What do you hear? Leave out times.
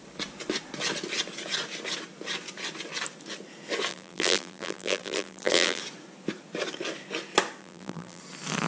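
Hands mixing flour and water into a stiff dough in a bowl: irregular squishing, scraping and light clicks.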